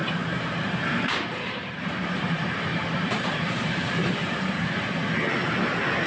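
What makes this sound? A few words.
wok burner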